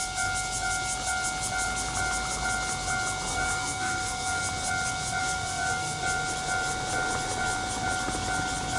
Xipu Rd., Guanshan Township - In the railway level crossing
In the railway level crossing, Cicadas sound, Traffic Sound, Train traveling through, Very hot weather
Zoom H2n MS+ XY